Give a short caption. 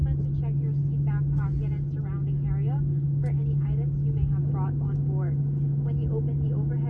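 Jet airliner engines heard inside the cabin while the aircraft slows and taxis after landing.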